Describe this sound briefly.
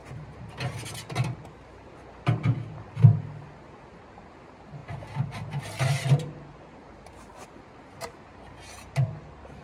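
Irregular knocks and clatter from a small sheet-metal wood stove and its chimney pipe being handled, with footsteps crunching on icy snow, over a steady rush of creek water.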